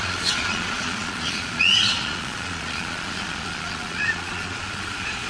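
Birds calling: a few short chirps and one louder call about two seconds in, over a steady faint background hum.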